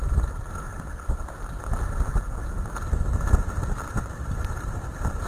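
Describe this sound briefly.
A dog-team rig rolling fast over a gravel track behind running huskies: a continuous low rumble of wheels on gravel, with irregular knocks and rattles as it jolts over the stones.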